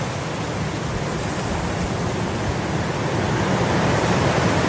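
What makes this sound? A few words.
rain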